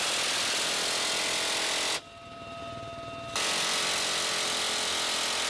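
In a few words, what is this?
minigun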